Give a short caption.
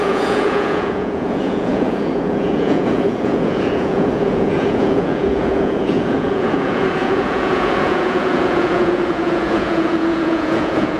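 81-717.5 metro car heard from inside while under way.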